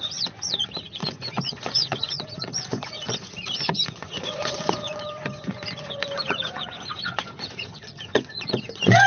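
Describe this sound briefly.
Young chicks peeping continuously in many short, high chirps.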